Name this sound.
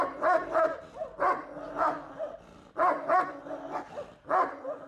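dog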